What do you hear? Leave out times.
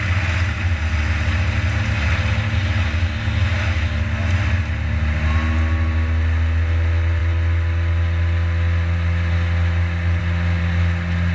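Boat motor running steadily under way.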